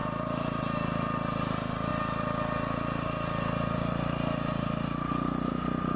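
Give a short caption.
A BCS 850 walk-behind tractor's engine driving a Berta rotary plow.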